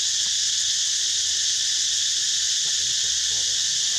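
A steady, high-pitched chorus of insects shrilling continuously in the forest.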